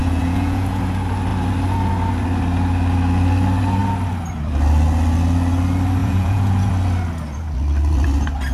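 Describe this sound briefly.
Caterpillar D6R XL bulldozer's diesel engine working, its pitch rising and falling again and again as the load changes, with scattered light clicks and cracks.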